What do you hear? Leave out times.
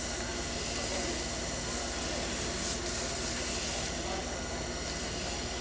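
A steady machine drone with hiss, holding an even level throughout.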